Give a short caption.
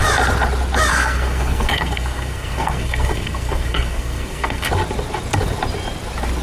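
Birds feeding at a hollow-log feeder make sharp taps and clicks as their beaks strike nuts, seeds and wood.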